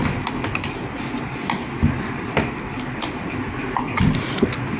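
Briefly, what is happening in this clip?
Irregular light clicks and taps from hands handling a laptop motherboard, about a dozen scattered through.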